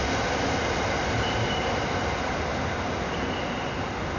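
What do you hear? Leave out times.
Train running on the rails.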